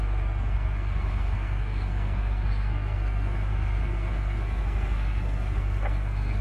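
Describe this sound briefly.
Caterpillar 416B backhoe loader's four-cylinder diesel engine running steadily under load while its front bucket pushes railway ballast, with crushed stone scraping and rattling under the bucket.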